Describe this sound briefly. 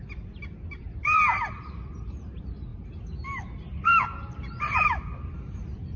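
Spotted deer giving sharp alarm calls at a leopard.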